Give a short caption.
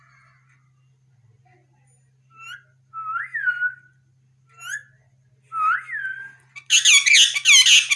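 Indian ringneck parakeet calling: a few short rising whistles.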